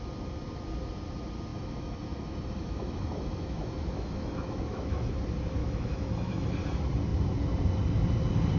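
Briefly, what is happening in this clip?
Steady rumble and hum of railway station ambience with two faint held tones from the Railjet standing at the platform.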